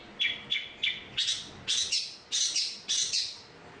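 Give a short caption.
Long-tailed shrike (cendet) calling loudly in quick runs of short, sharp, high chirps with brief pauses between runs.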